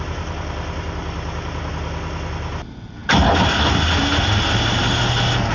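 Enclosed lifeboat's diesel engine running inside the cabin, a steady drone with a fast even beat. About three seconds in it breaks off briefly, then comes back louder at the helm, with a high whine over it for about two seconds.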